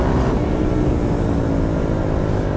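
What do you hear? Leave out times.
Decatted KTM Duke 390's single-cylinder engine, running through the stock exhaust with the DB killer removed, heard from the bike while riding.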